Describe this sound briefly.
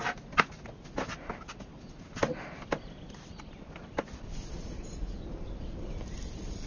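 Gouda cheese grated on a plastic grater with metal teeth.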